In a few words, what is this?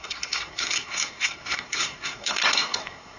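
exercise bike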